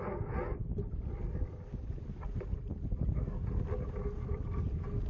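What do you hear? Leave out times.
Wind buffeting the microphone with the wash of choppy water as a small sailboat sails along.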